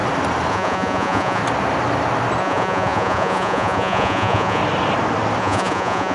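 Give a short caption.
A train running by: a steady rolling rumble of wheels on rail with a low diesel engine hum underneath and a few sharp clicks.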